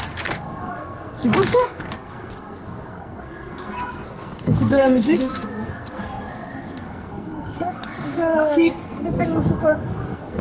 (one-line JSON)
{"title": "Salle d'étude, Segpa, collège de Saint-Estève, Pyrénées-Orientales, France - Vente des pains au chocolat à la récréation", "date": "2011-03-17 15:11:00", "description": "Preneuse de son : Justine", "latitude": "42.71", "longitude": "2.84", "altitude": "46", "timezone": "Europe/Paris"}